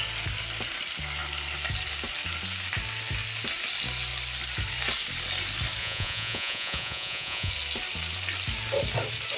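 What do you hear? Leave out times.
Slices of beef liver sizzling steadily in hot oil in a non-stick frying pan, with a spatula stirring and scraping the pieces now and then.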